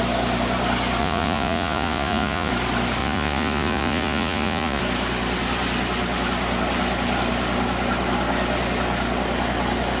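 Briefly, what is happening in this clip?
A boat's engine running steadily as it moves through the harbour, a constant low hum with a rushing hiss of water over it.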